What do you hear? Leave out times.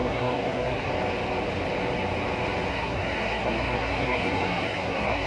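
Helicopter lifting off a ship's deck and climbing away, its engine and rotor making a steady, even noise.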